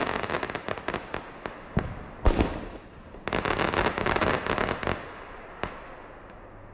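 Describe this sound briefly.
Aerial fireworks going off.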